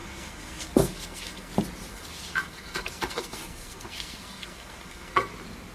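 Metal-backed disc brake pads handled in gloved hands: scattered light clicks and knocks of the pads against each other and the caliper bracket, the sharpest about a second in and again a little past five seconds.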